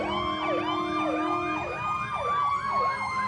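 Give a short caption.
Several fire-truck sirens sounding together: a fast yelp warbling over slow, long rising-and-falling wails.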